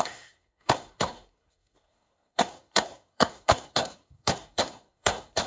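Handgun shots fired rapidly, about thirteen in all, mostly in pairs a third of a second apart. There is a gap of about a second and a half after the first four shots, then the shots resume.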